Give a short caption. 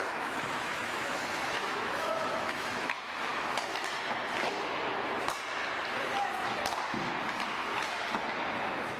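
Ice hockey on an indoor rink: a steady scrape and hiss of skates on the ice, with frequent sharp clacks and thuds of sticks, pucks and the boards, and players calling out now and then.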